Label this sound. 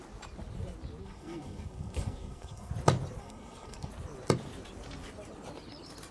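outdoor ambience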